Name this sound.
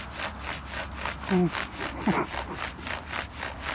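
fabric rubbing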